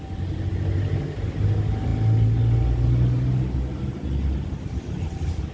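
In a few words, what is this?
vehicle engine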